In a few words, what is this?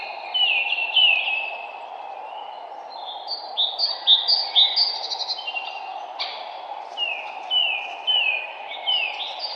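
songbird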